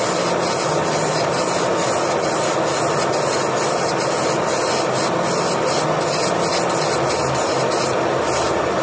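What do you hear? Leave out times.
Airbrush spraying paint: a steady hiss of compressed air through the nozzle.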